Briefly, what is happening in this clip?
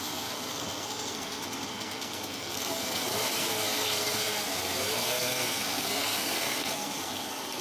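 Mobile crane truck's diesel engine running at a steady speed while it holds a wall panel.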